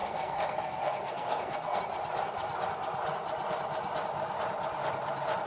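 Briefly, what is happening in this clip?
Maxitrak R1 7¼-inch gauge live steam locomotive running fast on a rolling road: a rapid, even clatter of exhaust beats and valve gear, with the wheels turning on the rollers.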